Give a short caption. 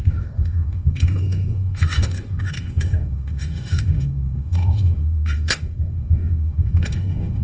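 Metal parts of a rusty pedal scooter being handled and taken apart by hand: scattered clicks, clinks and light scrapes, over a steady low hum.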